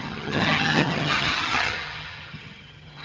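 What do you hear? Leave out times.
Radio-controlled monster truck motors running, revving up and down.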